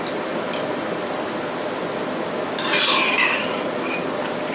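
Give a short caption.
Metal spoon scraping against a ceramic soup bowl: a few faint clicks early on.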